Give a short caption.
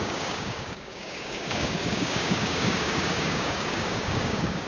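Small waves breaking and washing up a shallow shore, the rush of surf swelling and falling back in long surges with two brief lulls, and wind buffeting the microphone underneath.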